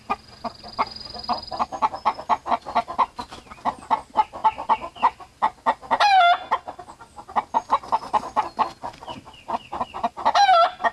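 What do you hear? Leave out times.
A flock of chickens clucking steadily.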